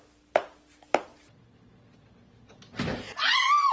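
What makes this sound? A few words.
spray bottle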